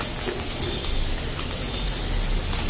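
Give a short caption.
Chopped meat, green beans and carrots sizzling steadily in oil in a non-stick frying pan.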